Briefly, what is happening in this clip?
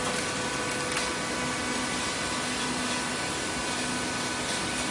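Horizontal hydraulic baler running, its motor and hydraulic pump giving a steady hum.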